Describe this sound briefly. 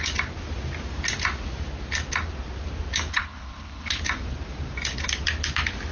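Clicky mechanical keys on a Divoom Ditoo pixel-art speaker being pressed, in single clicks and quick irregular runs of several.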